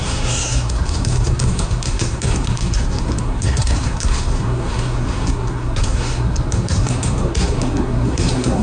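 Typing on a computer keyboard: an uneven run of faint key clicks over a steady low hum.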